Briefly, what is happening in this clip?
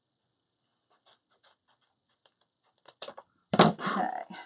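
Scissors cutting dovetail ends into ribbon streamers.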